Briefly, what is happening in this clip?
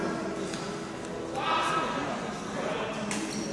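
A badminton doubles rally in a large echoing hall: irregular sharp racket strikes on the shuttlecock and quick footwork on the court. Indistinct voices are heard in the background.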